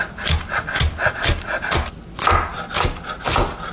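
Chef's knife dicing a yellow onion on a wooden cutting board: regular knife strikes through the onion onto the board, about two a second.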